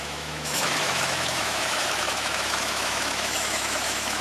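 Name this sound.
SUV engine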